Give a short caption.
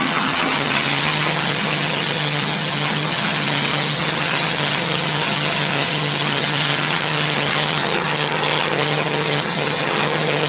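Superstock pulling tractor's turbocharged diesel engine running flat out under load as it drags the weight sled, loud and steady.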